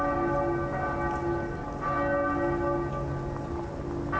It is a recording from the six o'clock ringing of the bells in Bonn Cathedral. You can hear how the whole place vibrates and resonates.
Nordrhein-Westfalen, Deutschland, 23 August 2010